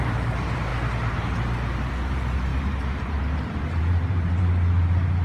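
Boat motor running steadily under a wash of water and wind noise, its hum stepping up in pitch and getting louder about three and a half seconds in.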